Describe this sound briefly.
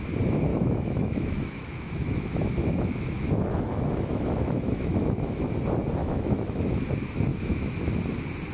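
Roar of muddy floodwater pouring over a wide waterfall in spate: a loud, steady, deep rumble with hiss on top. Wind buffets the microphone.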